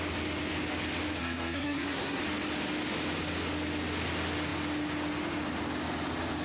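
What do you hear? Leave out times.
Diesel-powered Plasser & Theurer rail track maintenance machines running as they roll past close by.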